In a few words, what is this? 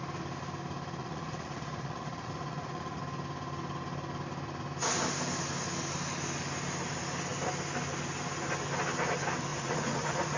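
spray gun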